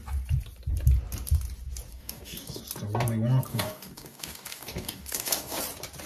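Hershey's chocolate-bar wrappers crinkling as the bars are unwrapped and handled, with small irregular crackles throughout.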